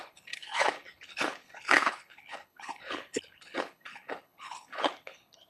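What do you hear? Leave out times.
Crushed, refrozen ice being chewed close to the microphone.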